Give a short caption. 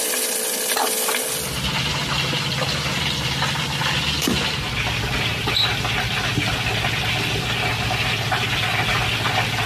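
Kitchen knife chopping a red onion on an end-grain wooden chopping board in quick runs of rapid taps, over the steady sizzle of a pork leg deep-frying in oil.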